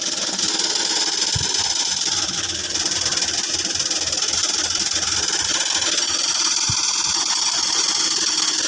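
A steady, loud mechanical hiss with a buzz in it, running without a break, with a couple of faint low thumps beneath it.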